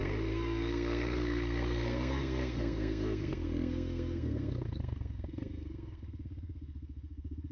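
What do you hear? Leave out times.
Honda 250EX sport ATV's single-cylinder four-stroke engine pulling away and accelerating through the gears, revving up, easing off and picking up again several times.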